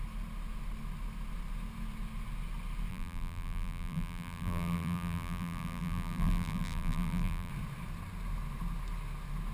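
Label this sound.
jeep in water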